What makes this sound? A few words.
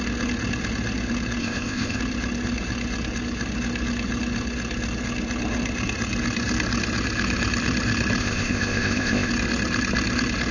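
Stirling engine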